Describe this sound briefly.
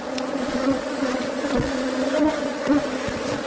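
A honey bee colony buzzing steadily in an opened wooden hive, the sound of bees disturbed by the hive being worked. Sharp wooden knocks and taps come from the frames being handled.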